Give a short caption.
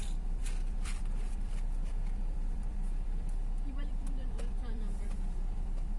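Steady low rumble of a vehicle heard from inside its cabin.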